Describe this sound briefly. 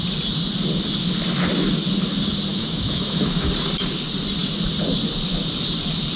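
Small paddle boat being paddled on calm water: faint paddle strokes and water sounds over a steady high hiss.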